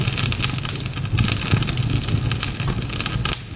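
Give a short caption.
Wood fire burning in an open fireplace: logs crackling and popping, many sharp snaps over a steady hiss, with a low steady hum underneath.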